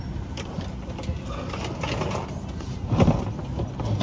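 Steady low hum inside an airliner cabin during boarding, with scattered knocks and clatter and a louder burst of noise about three seconds in.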